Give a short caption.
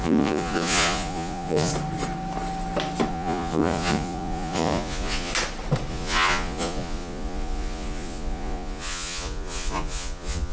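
Scattered sharp knocks and clinks of small ornaments and objects being picked up and set down on steel wall shelves during dusting and tidying.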